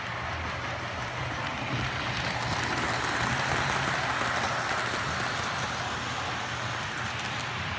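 Model trains running on three-rail O-gauge track: a steady rumble of wheels and motors with a low hum beneath. It swells louder from about two to six seconds in as a freight train passes close by.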